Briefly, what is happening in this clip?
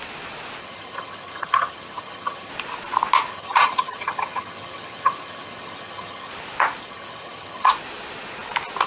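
Small plastic X-Shot dart cans being handled and snapped together, making irregular clicks, taps and brief scrapes.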